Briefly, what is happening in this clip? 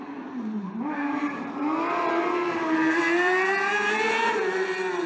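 Rally cars' engines at full throttle.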